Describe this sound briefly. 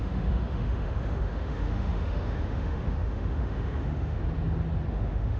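Street traffic: city buses and cars with a steady low rumble of engines.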